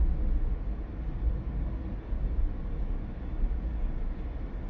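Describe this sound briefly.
Car driving along a road: a steady low rumble of engine and tyre noise, swelling and easing a little.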